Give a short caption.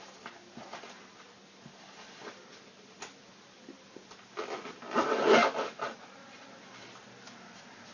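Small rustles and clicks of cloth pouches being pushed into a fabric-covered uvex hard glasses case.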